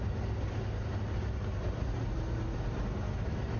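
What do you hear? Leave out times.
Open 4x4 safari game-viewing vehicle driving along a sandy dirt track: a steady, unbroken low engine drone with road noise.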